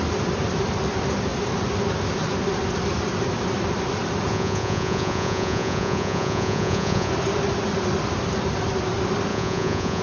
Templo Sur, Monte Albán, Oax., Mexico - Bees in White Flowering Tree
Recorded with a pair of DPA4060s and a Marantz PMD661